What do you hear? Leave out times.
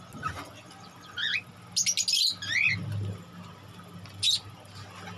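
Caged lovebirds calling in an aviary: short, shrill chirps and squawks at irregular intervals.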